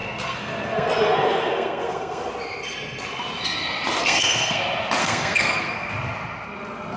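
Badminton rally: a few sharp racket-on-shuttlecock hits in the middle, with the players' court shoes squeaking on the floor.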